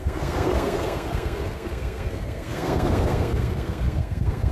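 Small waves washing up onto a sandy beach, the surf swelling twice, about half a second in and again around three seconds in. Wind buffets the microphone with an uneven low rumble underneath.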